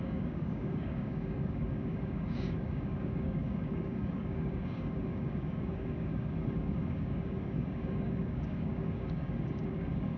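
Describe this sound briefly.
Steady cabin noise inside an Airbus A321 on the ground: a low rumble with a hum of several steady tones.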